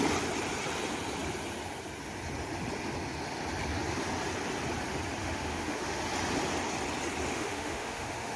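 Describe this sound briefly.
Small sea waves breaking and washing up over a black sand beach.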